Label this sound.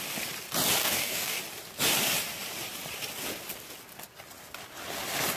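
rake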